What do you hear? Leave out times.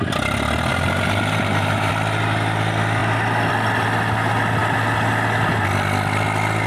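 Eicher 480 tractor's diesel engine labouring under heavy load while the tractor is stuck in deep mud. The engine speed rises and falls repeatedly.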